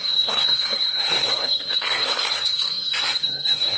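Footsteps in rubber boots crunching over dry fallen leaves and twigs, a few irregular steps and rustles. A steady high-pitched whine sounds behind them.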